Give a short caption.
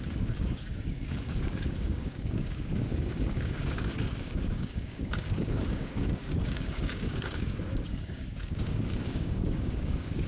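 Mountain bike descending a dirt singletrack: wind buffeting the camera microphone over the rumble of tyres on the trail, with occasional sharp knocks from the bike over bumps.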